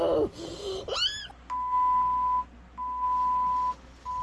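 Three censor bleeps, each a steady high-pitched tone about a second long with short gaps between, blanking out swear words. Before them, a high, squeaky voice cries out twice.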